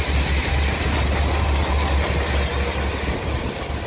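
Diesel railcar engine running as the train moves past, a steady low rumble.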